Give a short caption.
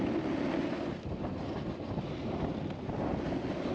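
Wind rushing over the microphone of a camera riding downhill on snow, mixed with the hiss and scrape of skis or a snowboard sliding on snow.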